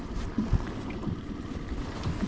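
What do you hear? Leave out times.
Wind rumbling on the microphone aboard a small fishing boat, with a few soft knocks.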